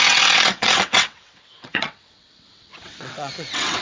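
Work noise on a corrugated steel roof: a burst of noise, then a few sharp knocks and clicks on the metal panels as they are laid and readied for screwing.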